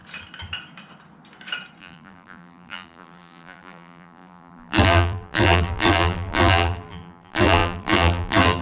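Powered hoist motor jogged in short bursts, about eight quick starts and stops half a second apart in the second half, taking up the load on the hook. Before that, light clicks and taps of metal parts being handled.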